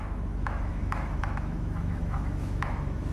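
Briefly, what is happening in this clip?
Writing on a classroom board.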